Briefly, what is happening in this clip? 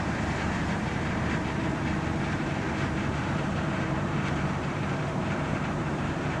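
Fishing cutter's diesel engine running with a steady low drone.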